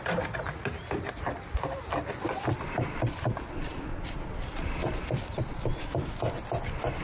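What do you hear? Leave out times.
Large knife slicing through a grilled khan kebab of liver and lungs wrapped in lamb stomach, scraping and clicking against the wire grill rack underneath.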